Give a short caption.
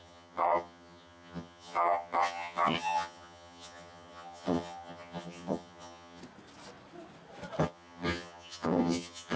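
Scattered knocks and clicks as the knife is handled and set in a bench vise.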